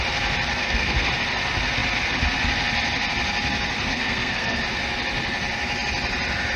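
HO scale model diesel locomotive running along the track toward the microphone: a steady mechanical running noise with a faint hum.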